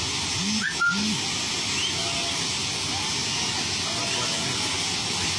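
Steady rushing hiss of water spray as an electric train runs through floodwater over the track. A short sharp sound stands out about a second in.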